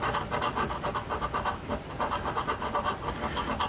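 Edge of an Engelhard silver bar scraping the latex coating off a scratch-off lottery ticket in quick back-and-forth strokes, a soft rhythmic scratching at several strokes a second.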